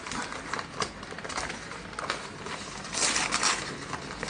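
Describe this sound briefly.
Courier mailer packaging being torn open and crumpled by hand: a continuous run of irregular tearing and crinkling rustles.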